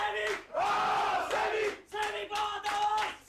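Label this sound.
chanting crowd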